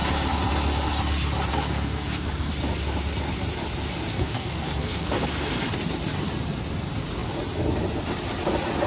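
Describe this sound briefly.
High-pressure washer jet hissing steadily as it blasts mud off a tractor's rear tyre and rotary tiller, the spray loudening and easing as it strikes metal and tyre.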